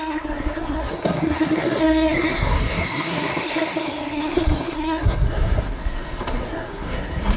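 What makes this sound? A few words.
drone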